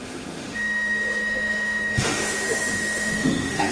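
Stockholm Metro C6 car's door-closing warning: a steady high beep that starts about a second in and holds for about three seconds. About halfway through, a loud pneumatic hiss joins it as the doors close, with a few clicks near the end.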